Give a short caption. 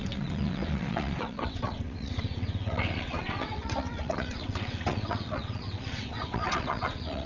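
Chicken clucking, with many short high chirps over a steady low hum.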